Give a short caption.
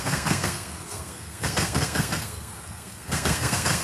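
Loaded freight train of covered hopper cars rolling past.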